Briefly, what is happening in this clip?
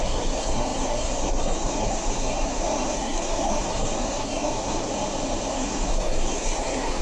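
Steady background hiss like a fan or air conditioning, with a few faint clicks and low bumps scattered through it.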